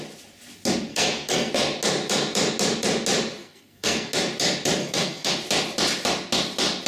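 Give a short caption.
Nylon mallet tapping a uPVC glazing bead into its groove on a door panel.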